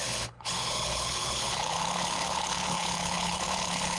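Power drill driving a screw: a short spurt, then steady running that rises in speed about one and a half seconds in.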